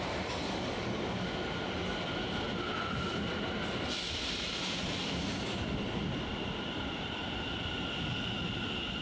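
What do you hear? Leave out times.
London Overground Class 710 electric multiple unit running past over the tracks.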